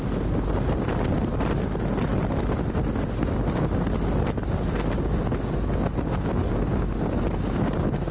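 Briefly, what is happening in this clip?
Wind buffeting the microphone of a car-mounted GoPro Hero 5 while the car drives, a steady low rumble with road noise mixed in.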